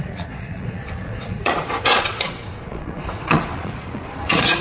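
Metal clinks and clanks of steering-kit parts and a wrench being handled and fitted: about six sharp separate knocks, the loudest a quick cluster of three near the end.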